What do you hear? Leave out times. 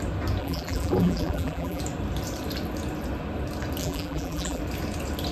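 Marinade pouring in a steady stream from a glass measuring cup onto diced raw chicken in a steel bowl, with a metal spoon clinking and scraping against the cup.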